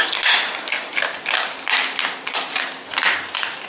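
Yorkshire terrier crunching dry kibble, a quick run of sharp crunches about three or four a second, the loudest about half a second in.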